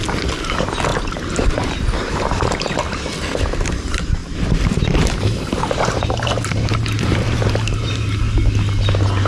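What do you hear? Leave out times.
Creek water sloshing and splashing around a person's legs as they wade in waders, with occasional sharper splashes, two of them louder.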